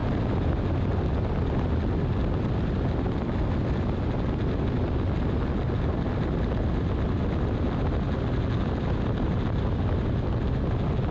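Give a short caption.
Kawasaki 1400 Concours motorcycle cruising at a steady speed: wind rushing over the microphone, mixed with the inline-four engine running and tyre noise on the road, with no change in speed.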